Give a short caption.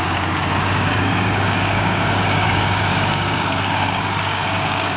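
Sonalika DI-50 tractor's diesel engine running steadily.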